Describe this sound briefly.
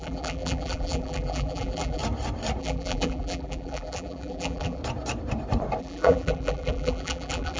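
Chef's knife chopping rosemary and garlic on a wooden butcher-block cutting board: a fast, steady run of blade strikes on the wood.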